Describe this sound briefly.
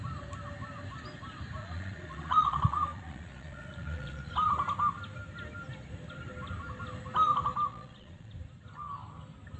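Zebra dove (perkutut) calls: short cooing phrases and rapid rolling trills, repeated a dozen or so times with pauses between them.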